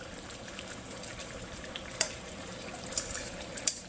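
Chicken rendang with potatoes and carrots simmering in its coconut-milk sauce in a wide metal wok, a steady bubbling as the sauce cooks down. In the second half a wooden spatula stirs it, clicking against the wok a few times.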